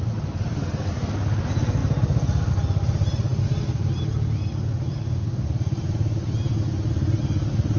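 A small engine running steadily, a low continuous rumble. Faint short high chirps repeat between about one and a half and six and a half seconds in.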